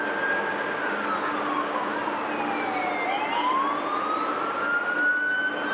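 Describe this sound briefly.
A siren wailing slowly.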